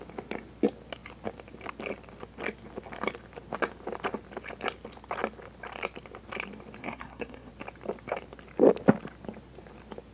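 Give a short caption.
Close-miked chewing of soft, chewy cinnamon-flavoured chigiri mochi coated in kinako: a steady run of wet, sticky mouth clicks and squelches.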